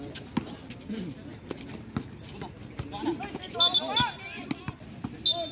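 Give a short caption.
A basketball bouncing several times on an outdoor hard court, in separate sharp thumps, with players and spectators calling out over it.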